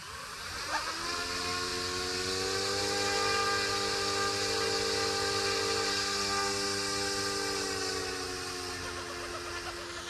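Electric motor and rotor blades of a YXZNRC F09 Black Hawk RC helicopter spooling up on the ground: a whine rises in pitch for about two seconds, then holds steady over a rotor hiss, sagging slightly near the end.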